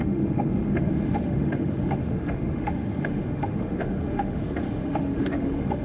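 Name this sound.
turn signal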